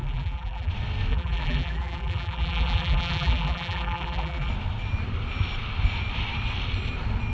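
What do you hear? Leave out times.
Wind rumbling steadily on the microphone in flight, with a paragliding variometer beeping: a few short rising chirps early on.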